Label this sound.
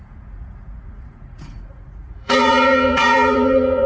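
church bell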